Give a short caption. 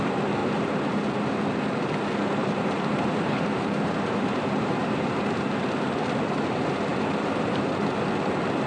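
Steady rush of heavy rain and tyres on a wet road, heard from inside a moving car's cabin.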